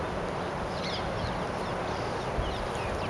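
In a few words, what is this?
birds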